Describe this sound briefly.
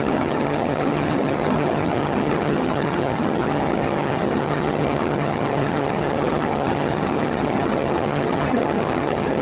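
Mountain stream rushing and splashing over rocks in small cascades: a steady, unbroken sound of running water.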